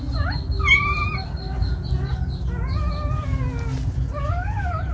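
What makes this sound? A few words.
animal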